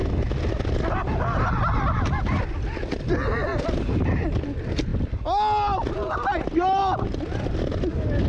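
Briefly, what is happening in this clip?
Wind buffeting the microphone and tyres rumbling over a dirt trail as an electric mountain bike is ridden over jumps, with a few short shouts.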